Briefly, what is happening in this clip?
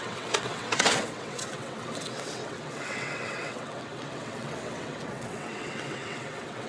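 Vehicle driving on a rough dirt track, heard from inside the cab: steady engine and tyre noise, with two sharp knocks.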